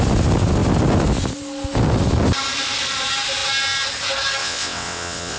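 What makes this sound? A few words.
CNC router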